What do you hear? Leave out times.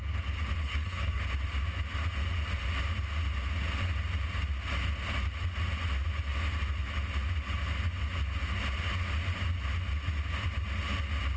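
Motorcycle riding at a steady cruising speed: a constant low wind rumble on the microphone mixed with engine and tyre noise, unchanging throughout.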